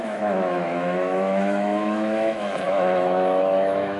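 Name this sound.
car engine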